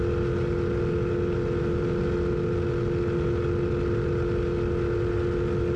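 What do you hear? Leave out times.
Racing jet boat's engine heard from the cockpit, running hard at a steady, unchanging pitch, over a low rushing noise.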